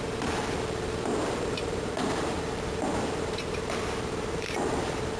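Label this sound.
footsteps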